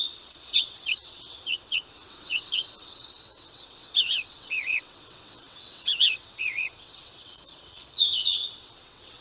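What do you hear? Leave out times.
Small songbirds chirping and singing: many short high chirps and quick sweeping whistled notes, with no steady rhythm.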